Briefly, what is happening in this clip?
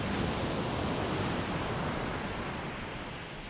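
Ocean surf.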